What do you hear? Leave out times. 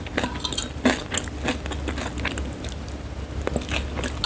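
Close-miked eating sounds: chewing fried noodles, with many sharp crisp crunches and clicks of a fork against the plate.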